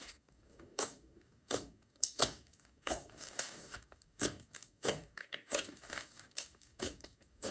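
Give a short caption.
Hands kneading and stretching glossy slime mixed with clay and glitter, giving irregular sticky crackling and clicking.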